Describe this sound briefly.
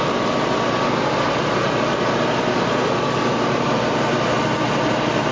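Ultralight aircraft's piston engine and propeller running steadily at cruise, heard from inside the cockpit as an even hum with several steady tones.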